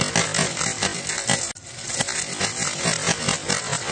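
Marbles rolling down a grooved wooden slope and dropping off its end into a plastic tub and tray: a dense, rapid clatter of clicks and rattles on wood and plastic. It breaks off for a moment a little under two seconds in.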